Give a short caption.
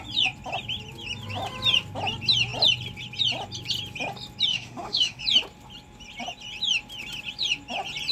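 Domestic chickens clucking.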